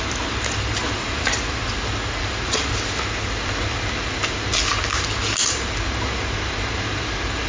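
Trading cards being handled: a few short, soft rustles and clicks as cards slide and tap against each other and their plastic sleeves, the sharpest about five seconds in, over a low steady hum.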